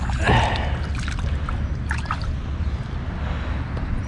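Shallow pond water sloshing and dripping around a hand holding a bass under the surface to revive it, with a short splash about half a second in.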